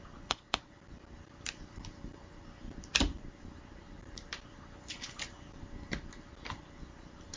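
Irregular soft clicks and taps of Lenormand cards being handled and laid down on a table while the next card is drawn.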